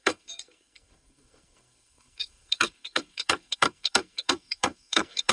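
Claw hammer driving nails into the wooden boards of a beehive box: one blow just after the start, then from about two and a half seconds in a quick, even run of sharp blows, about three a second.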